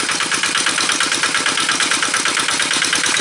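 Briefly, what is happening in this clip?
Kubota RD85 single-cylinder diesel engine of a Quick G1000 Boxer hand tractor running steadily under load while harrowing a muddy rice paddy, a rapid, even beat of firing strokes.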